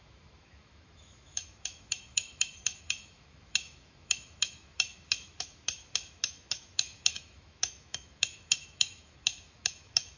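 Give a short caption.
A metal tent stake being hammered into the ground with a peg hammer.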